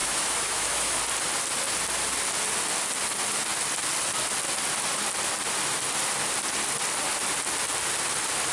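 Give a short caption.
Heavy rain pouring down onto a concrete platform, railway tracks and trees: a dense, steady hiss that does not let up.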